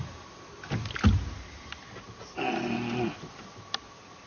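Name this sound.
fish splash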